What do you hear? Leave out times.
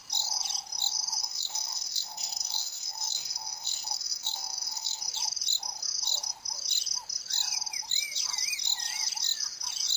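A steady chorus of insects, chiefly crickets: a high chirring that pulses at an even rhythm over a lower steady drone.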